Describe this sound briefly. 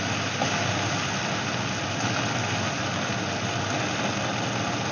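Sliced onions and cherry tomatoes sizzling steadily in a frying pan, with a few light clicks of a wooden spatula against the pan.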